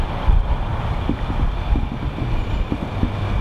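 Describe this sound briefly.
Wind buffeting the microphone: a loud, uneven, gusting low rumble.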